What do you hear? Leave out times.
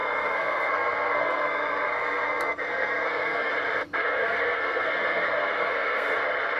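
Stryker SR-955HPC transceiver's speaker giving a loud, steady hiss of receiver static.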